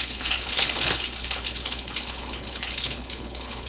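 Frozen dumplings sizzling in an oiled frying pan: a steady high hiss that fades gradually, with a few faint clicks.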